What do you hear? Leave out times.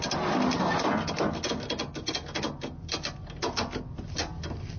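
Tow dolly wheel-strap ratchet being pumped tight around a tyre.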